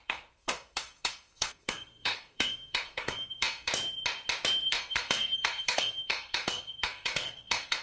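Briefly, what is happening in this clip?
Hand hammers striking red-hot tamahagane steel.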